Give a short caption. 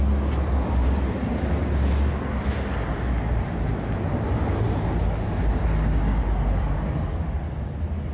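City street traffic: vehicles passing in a continuous wash of road noise.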